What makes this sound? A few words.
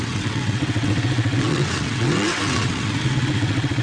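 motorcycle engine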